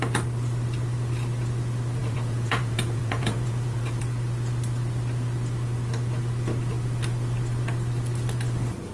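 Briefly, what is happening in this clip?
Small clicks and taps of jumper-wire connectors being pushed onto a CNC shield's pin headers and handled.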